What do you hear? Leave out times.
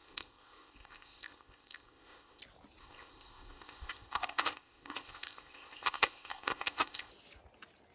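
A person chewing and biting grilled chicken wings.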